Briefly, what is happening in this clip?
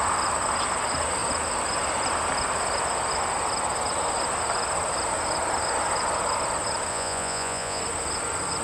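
Crickets and other insects chirping steadily in a high, evenly pulsing trill.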